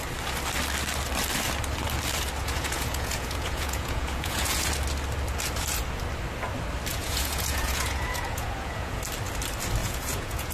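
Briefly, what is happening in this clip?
Plastic courier mailer pouch crinkling and rustling as it is handled and cut open with scissors, in irregular crackles.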